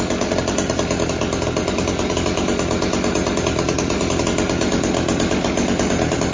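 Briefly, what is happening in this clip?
Echo CS-590 chainsaw's two-stroke engine running just after its first pull-start.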